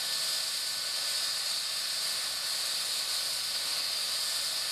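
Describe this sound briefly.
Eurocopter EC135 twin-turbine helicopter running on the ground with its rotors turning: a steady high turbine whine that holds at one pitch and level throughout.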